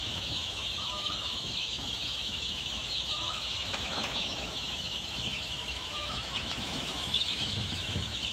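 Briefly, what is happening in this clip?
A large flock of young chicks peeping all at once: a dense, steady, high-pitched chorus.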